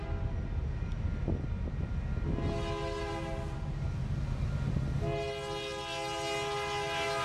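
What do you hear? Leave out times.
Union Pacific SD9043MAC locomotive's air horn sounding a series of blasts at a grade crossing.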